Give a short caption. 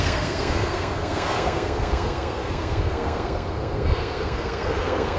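Boeing 737-800's CFM56 turbofans during touchdown and rollout.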